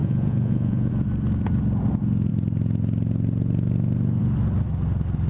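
Harley-Davidson V-Rod Muscle's V-twin running steadily under way through Vance & Hines Competition Series slip-on exhausts, heard from inside the rider's helmet. Its note shifts slightly about four and a half seconds in.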